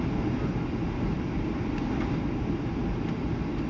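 Steady low roar of engine and airflow noise inside an airliner's cabin in flight.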